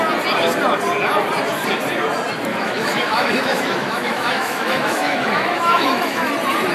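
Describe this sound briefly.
Many voices chattering at once in a busy restaurant dining room, a steady babble of conversation with no single voice standing out.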